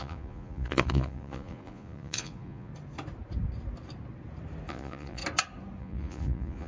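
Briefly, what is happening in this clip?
Irregular clicks and rattles of wire spade terminals being pulled off a dual run capacitor and of the metal capacitor can being handled in an air-conditioner condenser's control panel.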